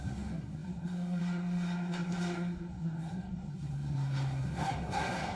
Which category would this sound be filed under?
Sound effects > Other